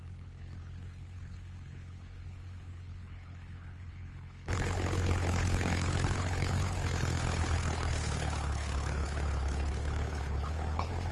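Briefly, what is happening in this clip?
New Holland 3630 tractor's diesel engine running steadily under load as it pulls a disc harrow through stubble, slowly fading as the tractor moves off.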